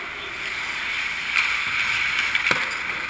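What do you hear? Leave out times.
Ice hockey skate blades scraping and carving on rink ice, a hiss that swells and fades.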